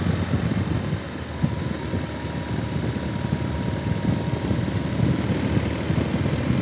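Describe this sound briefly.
Motorcycle under way.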